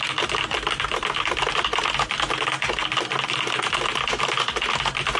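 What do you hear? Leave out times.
Typing on a Cougar Attack X3 mechanical keyboard with Cherry MX Brown tactile switches and no O-rings: a crisp clatter of keys bottoming out.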